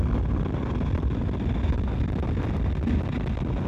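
Steady wind rush over the microphone of a motorcycle riding at road speed, with the bike's low running noise underneath.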